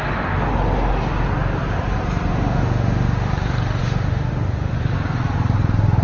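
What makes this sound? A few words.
vehicle engine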